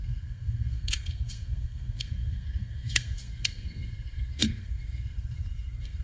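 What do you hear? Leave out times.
Scattered sharp metallic clicks of 9 mm cartridges and a pistol magazine being handled, over a steady low rumble.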